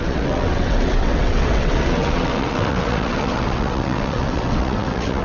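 Street traffic noise: a car passing, its low rumble swelling a second or so in and then easing off.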